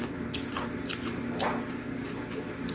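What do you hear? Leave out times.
Someone chewing a piece of edible clay: soft crackles with a few sharp crunches.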